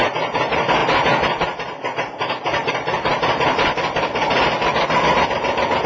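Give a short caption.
Old gasoline tractor engine running loudly and steadily, with a fast, rattly firing beat.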